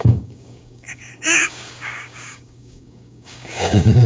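A baby's breathy gasps and a short low grunt close to the microphone, with a sharp bump about a quarter second in.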